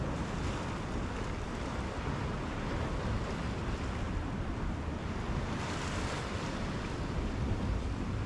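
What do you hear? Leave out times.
Sea swell washing and surging against shoreline rocks, with wind on the microphone.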